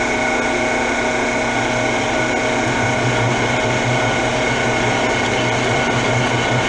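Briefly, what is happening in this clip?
Bench-top combo lathe/mill spindle running steadily with a 2-inch boring head, its motor giving an even whine made of several tones. The boring bar takes a light finishing cut of about two thousandths in a bore.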